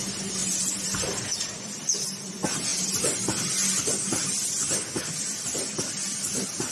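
Automatic wire mesh welding machine running: a steady high hiss and a hum, with repeated knocks about twice a second as the copper electrode heads cycle through their welds.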